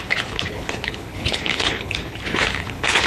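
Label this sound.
snack bag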